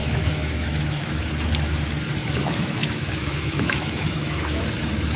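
Small waves lapping and trickling against a wooden jetty, with scattered light splashes over a low steady hum.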